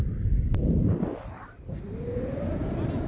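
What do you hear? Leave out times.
Wind rushing over an action camera's microphone in paraglider flight.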